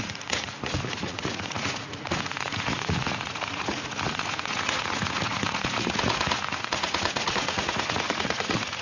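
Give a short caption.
Battle gunfire from blank-firing WWII weapons: rapid machine-gun bursts and rifle shots, nearly continuous and overlapping throughout.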